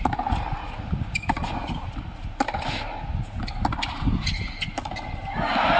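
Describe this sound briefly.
Tennis rally on a hard court: a serve.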